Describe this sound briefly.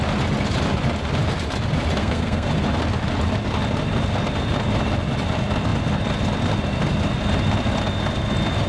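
Rotax 912ULS flat-four engine of a Merlin ultralight running throttled back through a landing, heard from the cockpit with wind noise.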